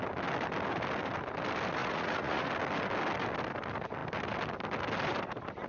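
Steady, loud wind rushing over the microphone on a moving vehicle, with the vehicle's running noise underneath.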